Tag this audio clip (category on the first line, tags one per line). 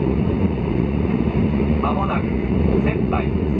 Soundscapes > Other
announcements
Hayabusa
japan
sendai
shinkansen
train